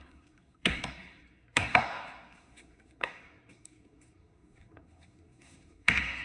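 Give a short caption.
Hammer blows on a wooden block held against a Caterpillar 3406E's brake oil cooler, knocking the stuck cooler loose.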